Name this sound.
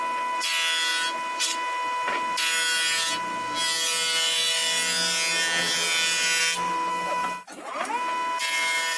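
jointer planer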